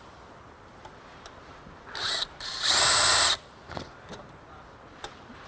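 Cordless drill run in two short bursts, a brief one about two seconds in and a louder one of under a second just after, drilling out a loose, spinning pop rivet.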